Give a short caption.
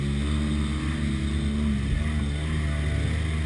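Side-by-side UTV engine running under way on a rough trail, heard from the driver's seat.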